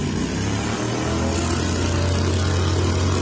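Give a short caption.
Several small stock garden-tractor engines running and revving, with a steady low drone whose pitch rises and falls now and then.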